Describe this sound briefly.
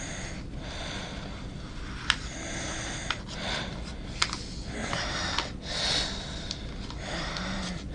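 Paper being folded and creased by hand: irregular rustling and crinkling, with a few sharp ticks as the folds are pressed down.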